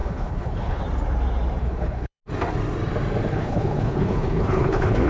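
Royal Enfield Continental GT 650 motorcycle engine running as the bike pulls away, mixed with passing road traffic. The sound cuts out completely for a moment a little after two seconds in.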